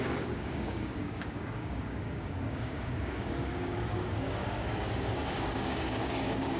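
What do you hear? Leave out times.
A field of USRA Stock Car V8 engines racing around a dirt oval.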